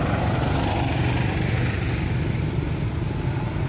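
Small motorcycle engine running steadily with a fast, low putter.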